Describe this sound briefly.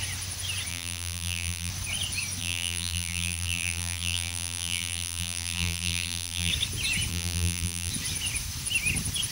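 Outdoor ambience: many small birds chirping in quick short calls, over a steady high insect buzz, with wind rumbling on the microphone.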